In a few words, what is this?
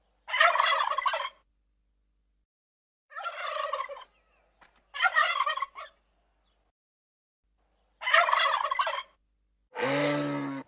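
turkey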